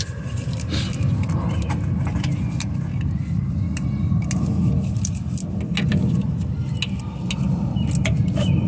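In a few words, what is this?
wrench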